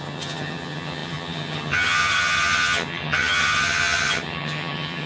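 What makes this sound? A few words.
electric fishing reel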